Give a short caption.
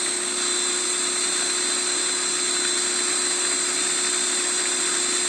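KitchenAid 5KFC3516 mini food processor's electric motor running with a steady whine, its blade spinning through egg yolk, lemon juice and mustard while oil drips in through the lid to emulsify into mayonnaise.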